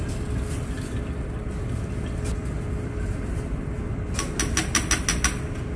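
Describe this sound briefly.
Liquid reaction mixture poured through a funnel into a glass separatory funnel that already holds water.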